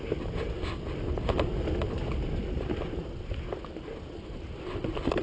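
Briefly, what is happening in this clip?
Mountain bike rolling fast over a dirt singletrack: a steady rumble of tyres on dirt and wind, broken by irregular sharp rattles and knocks from the bike as it hits roots and bumps.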